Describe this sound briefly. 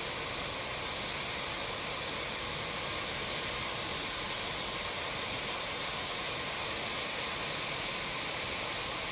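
Steady rushing hiss from riding behind the 1887 Lancashire & Yorkshire Railway Class 25 steam locomotive 52044, loud and even throughout.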